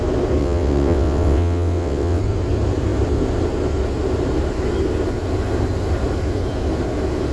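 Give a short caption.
Airliner cabin noise in the climb just after take-off: the engines' steady rush with a constant low hum.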